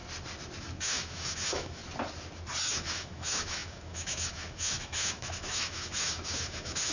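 Marker pen drawing on a paper sketch pad: short scratchy strokes. They start about a second in, come sparsely at first, then follow in quick succession through the second half.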